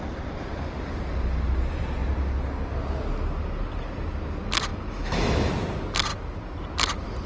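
Three sharp shutter clicks from a Fujifilm X-T30 mirrorless camera in the second half, over a low steady rumble.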